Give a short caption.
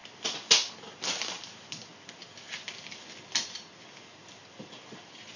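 Plastic model kit sprues clicking and rattling as they are handled and set down on a tabletop.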